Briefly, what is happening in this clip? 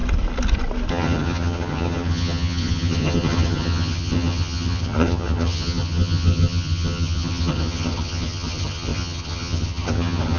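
Mountain bike being ridden over rough ground: tyres rolling with scattered rattles and knocks from the bike over a steady low rumble.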